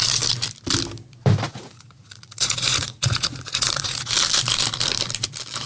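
Foil wrapper of a trading-card pack being torn open and crinkled by hand, in irregular rustling bursts, with a soft thump a little under one and a half seconds in.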